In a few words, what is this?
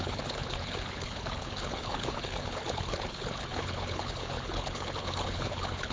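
flowing water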